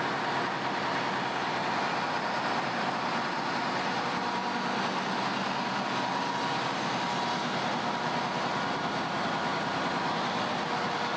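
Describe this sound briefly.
Large methane-fuelled engine-generator sets running, filling the hall with a loud, steady mechanical noise.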